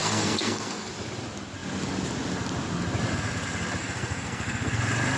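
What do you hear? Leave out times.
A motorcycle passes close by.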